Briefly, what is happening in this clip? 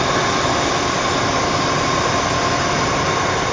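Truck-mounted water well drilling rig running steadily.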